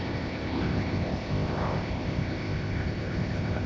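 Steady low drone of a running engine or machine, unchanging throughout.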